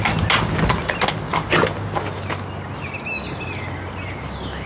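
A shod horse's hooves clopping on hard ground in an irregular walking rhythm, fading out after about two and a half seconds. Small birds then chirp faintly.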